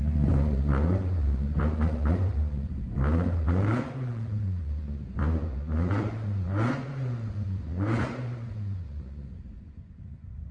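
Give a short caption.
Vauxhall C20XE 2.0-litre 16-valve four-cylinder engine on individual throttle bodies, heard at the exhaust, being blipped over and over in quick free revs that rise and fall.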